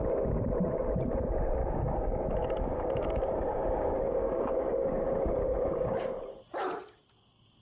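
Water churning and bubbling around a swimming dog in a pool, heard through an underwater camera as a dense, muffled rumble. About six seconds in it cuts out, with a brief rushing splash as the camera breaks the surface, leaving quiet open air.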